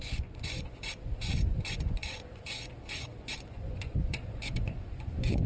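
Hand ratchet with a 10 mm socket clicking steadily, about three to four clicks a second, as a timing chain tensioner bolt is backed out. A few dull bumps come from the tool and hands.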